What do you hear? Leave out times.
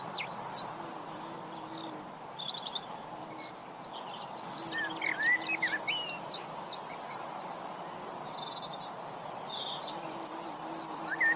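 Several songbirds singing: varied chirps, whistled pitch glides and fast trills, over a steady background hiss.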